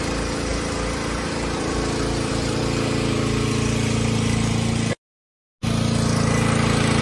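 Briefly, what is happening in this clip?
Mahindra mHawk 140 four-cylinder diesel engine idling steadily, bonnet open, while hooked up for an engine decarbonisation treatment.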